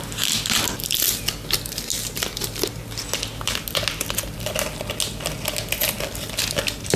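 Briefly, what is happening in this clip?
Crinkling and crackling of plant-mail packaging being handled: a taped sleeve slid off a potted plant and the tissue paper around it. Irregular rustles run throughout.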